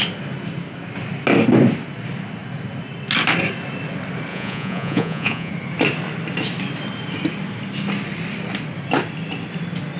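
Scattered clicks and knocks of a small hand tool and wire being handled inside an opened plastic extension socket strip, the loudest a quick pair of knocks about one and a half seconds in.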